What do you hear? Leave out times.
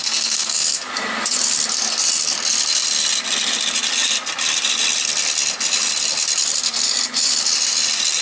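Woodturning gouge cutting into a large spinning wooden blank on a lathe: a steady high hiss of shavings being torn off.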